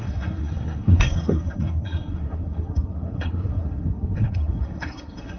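Light metallic clicks and clinks from the steel latch plate and spring pin of a Boss Smarthitch 2 plow hitch being handled and fitted, over a steady low hum. The strongest pair comes about a second in, with a brief ring, and fainter clicks follow later.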